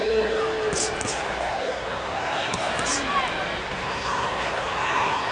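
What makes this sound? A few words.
boxing crowd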